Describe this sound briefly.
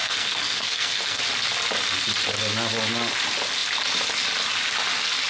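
Pieces of fermented sour fish (pla som) deep-frying in a wok of hot oil: a steady sizzle, with scattered clicks and scrapes of a metal spatula turning the fish against the wok.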